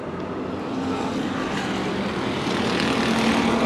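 A pack of bomber-class stock cars running their engines hard around an oval track, a steady blended drone that slowly builds in loudness as the field comes around.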